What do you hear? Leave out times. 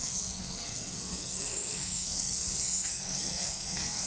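Steady high-pitched chirring of insects.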